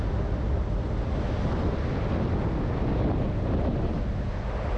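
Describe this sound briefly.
Strong wind blowing across the microphone: a steady, loud rushing noise with a heavy low rumble.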